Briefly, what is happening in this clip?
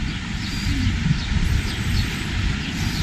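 Outdoor ambience of wind rumbling on the microphone, with faint, scattered high chirps of birds.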